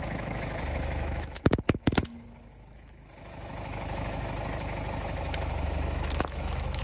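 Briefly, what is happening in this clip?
A car's engine running steadily as the car creeps forward, broken several times by sharp cracks and snaps as its tyre crushes small plastic toys.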